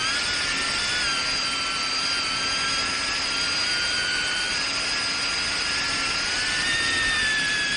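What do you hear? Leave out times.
Pavo30 ducted FPV quadcopter's 3800 KV brushless motors and propellers whining, the pitch wavering up and down with the throttle.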